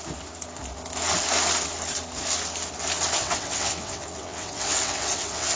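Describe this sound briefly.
Thin plastic shopping bag rustling and crinkling as hands dig through it and pull out a smaller clear plastic bag.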